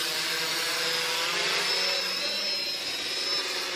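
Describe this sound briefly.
Small quadcopter's electric motors and propellers whining as it lifts off and flies overhead.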